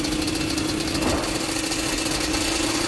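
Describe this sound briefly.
Engine of a small motor vehicle running at a steady speed.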